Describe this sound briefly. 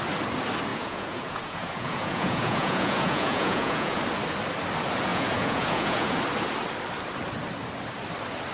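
Sea surf.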